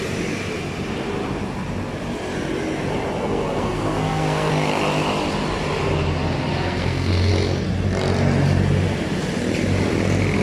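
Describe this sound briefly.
A motor running at changing speed, its pitch rising and falling, with a hissing noise over it at times.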